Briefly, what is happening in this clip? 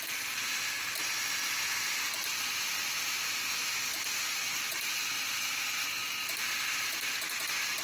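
Three electric linear actuators of a 3-RPS parallel platform driven by joystick.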